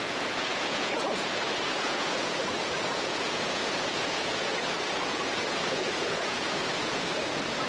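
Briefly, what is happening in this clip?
Steady rush of a waterfall's white water tumbling over rock ledges and cascades.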